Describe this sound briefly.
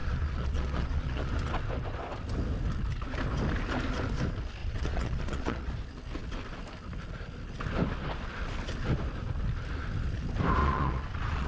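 Enduro motorcycle being ridden over a rough trail: the engine revs up and down, wind buffets the microphone, and there are frequent knocks from the bike over the bumps.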